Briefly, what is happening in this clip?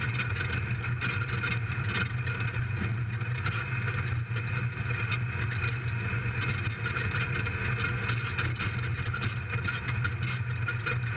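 Built LS1 V8 engine of an off-road race buggy running at speed, heard from inside the cockpit: a loud, steady drone with little change in pitch.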